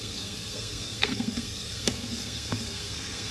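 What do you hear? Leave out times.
Chopped garlic frying in oil in a wok, a steady sizzling hiss. A few light clicks stand out.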